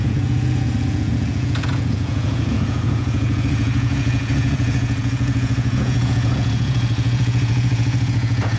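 Ducati motorcycle's V-twin engine idling steadily, with an even rapid pulse and no revving.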